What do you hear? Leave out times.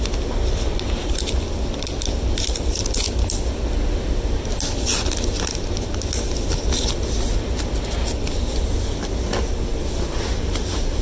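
Baseball trading cards handled and slid against one another: faint scattered clicks and light scrapes.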